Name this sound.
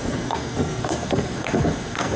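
slime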